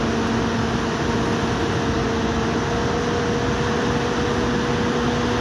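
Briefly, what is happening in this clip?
Heavy-haul transporter's engine running steadily at a constant speed.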